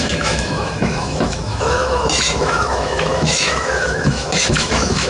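Light, scattered clinks and scrapes of eating utensils against a plate, a few sharp clicks bunched near the end.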